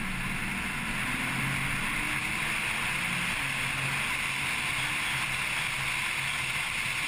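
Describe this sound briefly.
Porsche 911 Carrera S flat-six at speed on track, heard under a steady rush of wind and road noise over an exterior-mounted camera.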